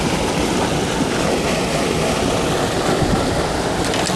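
Steady rushing noise of water pouring through a dam spillway, with a couple of faint light clicks near the end.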